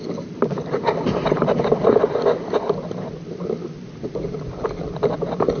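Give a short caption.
ATV engine idling with a steady low hum.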